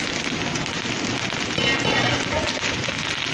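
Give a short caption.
Shredded raw potato frying in hot fat in a nonstick pan.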